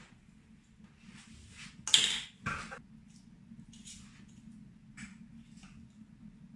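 Spice containers and a plastic measuring spoon being handled: scattered soft rustles and clicks, with a loud clattering knock about two seconds in and a smaller one just after, over a steady low hum.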